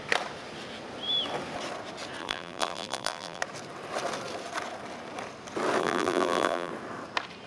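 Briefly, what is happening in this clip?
Skateboards rolling over concrete, with repeated sharp clacks of tails popping and boards landing and slapping down.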